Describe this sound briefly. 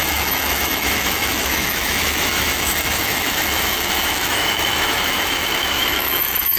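A real Northern Class 156 diesel multiple unit running past along the platform.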